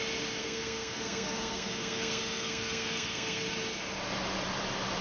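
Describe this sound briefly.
Steady industrial background noise of a large factory hall: a loud, even hiss with a few held humming tones from running machinery.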